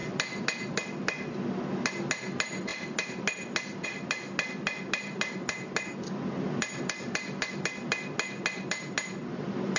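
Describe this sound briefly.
Hand hammer forging a red-hot 1095 carbon steel knife blank on an anvil.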